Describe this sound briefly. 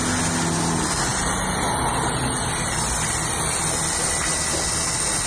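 Small toy quadcopter's motors and propellers whirring steadily.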